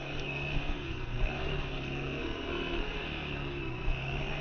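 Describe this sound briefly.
Yamaha Breeze 125 ATV's single-cylinder four-stroke engine running under way, its revs rising and falling as the quad is ridden.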